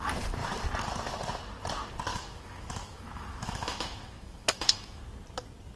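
Dry leaf litter crunching and rustling as a person shifts and steps on it, irregularly. Two sharp clicks come close together about four and a half seconds in.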